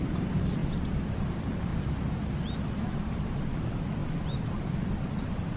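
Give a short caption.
Sea surf making a steady low rush, with small birds giving short high chirps now and then over it.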